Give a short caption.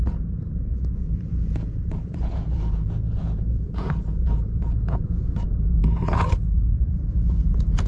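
Scattered scrapes and rustles of a hand stroking a ginger cat against a plastic crate basket, over a steady low rumble.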